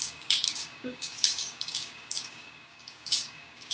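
A small packet of rocket blast-off pellets being handled in the fingers, the wrapper crinkling in a quick, irregular series of short crackles.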